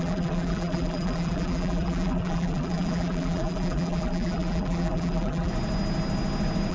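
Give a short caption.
Helicopter in flight heard from inside its cabin: loud, steady rotor and engine noise with a constant high whine over it.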